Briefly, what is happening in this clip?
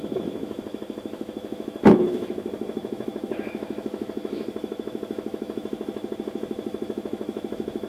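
An air compressor runs steadily with a pulsing hum.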